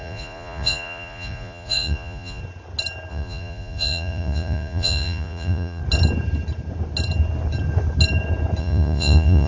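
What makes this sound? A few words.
crossing bell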